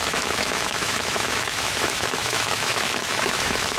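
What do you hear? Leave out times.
Steady rain falling on bamboo foliage: an even hiss of many drops, with single drips standing out.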